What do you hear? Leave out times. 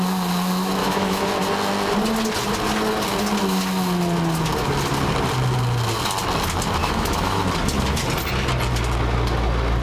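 VW Polo rally car's engine heard from inside the cabin, revving up and dropping back again and again as it is driven hard through the stage's bends.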